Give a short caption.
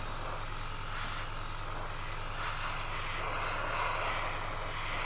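Airbrush spraying with a steady hiss of air, broken by a few brief pauses as the trigger is let off.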